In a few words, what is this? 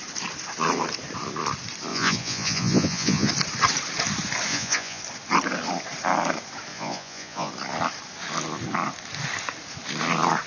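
puppy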